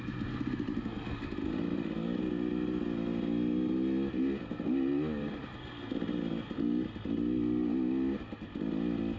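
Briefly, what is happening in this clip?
2021 KTM 300 XC-W's single-cylinder two-stroke engine under way off-road, its revs rising and falling again and again with brief drops as the throttle is worked.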